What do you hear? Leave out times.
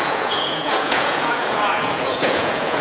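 Squash ball being played: sharp, irregular cracks of the ball off rackets and the court walls. Under them runs a steady murmur of spectators talking in a large, echoing hall.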